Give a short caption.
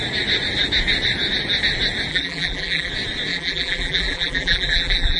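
A dense chorus of many frogs calling continuously, a fast pulsing trill over a steady low wash.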